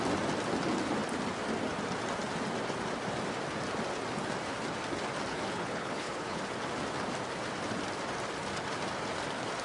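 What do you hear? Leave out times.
Steady rain falling.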